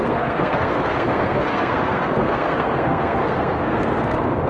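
Wind rushing over the microphone with the rumble of a Giant CS800 commuter bike's 1.75-inch tyres rolling fast on rough, cracked pavement. A steady, loud noise with no let-up.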